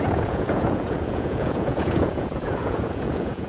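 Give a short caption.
Wind buffeting the microphone over the steady rumble of a bakkie (pickup truck) driving on a rough dirt road, heard from the open back of the truck, with scattered knocks from the bumpy track.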